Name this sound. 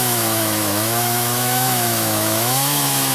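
chainsaw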